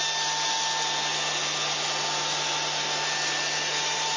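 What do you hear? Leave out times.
CNC wood turning center running: a steady motor hum under a loud rushing noise.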